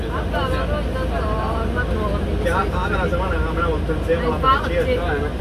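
Steady low rumble of a bus engine heard from inside the bus, with passengers' voices chattering over it.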